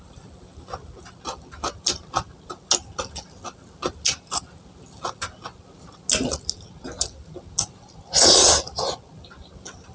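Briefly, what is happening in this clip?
Close-up mouth sounds of a person eating rice and food by hand: irregular wet chewing clicks and lip smacks.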